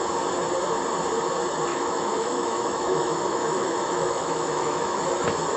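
Steady, even background noise with a few faint steady tones underneath, unchanging throughout.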